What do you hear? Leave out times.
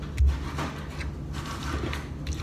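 Avocado and chopped tomato being squeezed and mashed by hand in a stone mortar bowl: quiet wet squishing broken by scattered sharp clicks and knocks.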